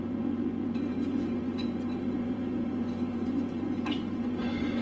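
A steady low hum, with a few faint soft ticks as strips of red capsicum are dropped onto chopped vegetables in a glass baking dish.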